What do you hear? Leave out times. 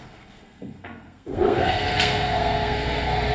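A few separate knocks.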